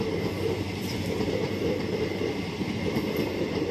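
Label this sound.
train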